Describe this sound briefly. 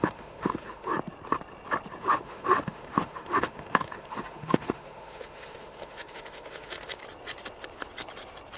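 Fixed-blade knife carving shavings off a split wooden stick.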